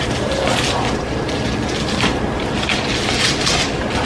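Tissue-paper wrapping and a leather handbag being handled, giving a few short, sharp rustles and clicks over a steady low background.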